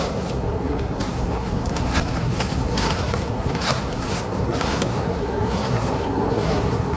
Grevenbroich, Germany - Walking above the mine, stopping to listen
Autumn leaves are on the path, the sky is heavy and grey. The wind gusts strongly. A tree plantation blocks the mine from view.
2 November 2012